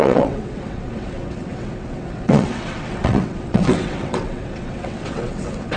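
Glass liqueur bottles and other pantry items being set down on a kitchen countertop: a sharp knock just under half a second in, another about two and a half seconds in, then a few lighter knocks as more things are handled.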